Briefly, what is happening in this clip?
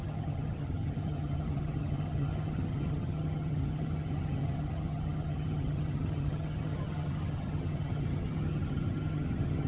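Harley-Davidson Fat Boy Lo V-twin engine running under way, a steady low engine note that shifts in pitch a few times as the throttle and gears change.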